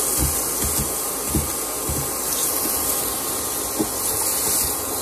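Sliced onions sizzling in hot olive oil in a stainless steel frying pan, a steady hiss, with scattered soft knocks as metal tongs turn them in the pan.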